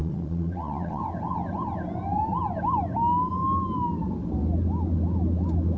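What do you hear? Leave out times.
City traffic rumbling beneath emergency-vehicle sirens.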